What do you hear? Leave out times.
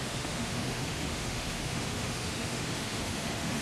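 Muddy floodwater rushing down a flooded street, a steady, even rush of water.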